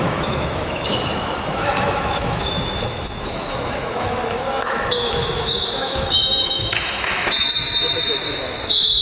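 Indoor basketball play in a reverberant sports hall: sneakers squeak sharply on the court, a ball bounces, and players and spectators talk. Near the end a loud, long, shrill signal tone sounds as play stops for a timeout.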